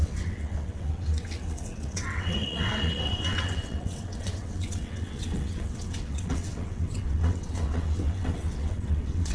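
Close-up eating sounds: fingers mixing soft rice on a steel plate and wet chewing, heard as many small clicks and smacks over a steady low hum. A brief high tone sounds about two seconds in and lasts about a second.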